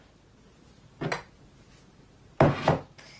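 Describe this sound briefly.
Makeup pencils and cases being handled in a makeup bag, knocking together: a handful of short clacks and rustles.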